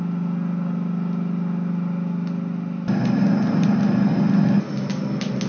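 Steady hum of the coal forge's air blower, getting louder and rougher about two and a half seconds in. Near the end come clinks and scrapes of a steel poker raking the burning coal.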